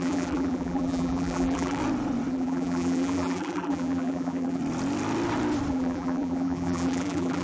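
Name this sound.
car engine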